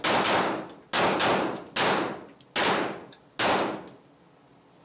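Five 9mm pistol shots from an Arex Delta Gen 2, fired a little under a second apart, each followed by a short echo off the walls of an indoor shooting lane.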